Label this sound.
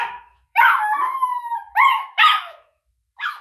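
dog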